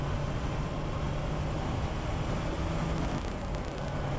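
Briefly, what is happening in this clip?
Motorcycle engine running on the move, its pitch rising several times as it accelerates and dropping back between, over steady wind noise.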